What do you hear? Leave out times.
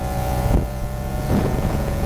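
Wind buffeting the microphone of a moving scooter, over a motor scooter engine running.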